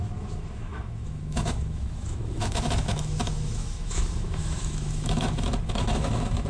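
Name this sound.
kitten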